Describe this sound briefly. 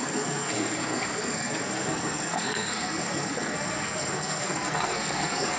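Steady high-pitched insect drone over a faint hiss.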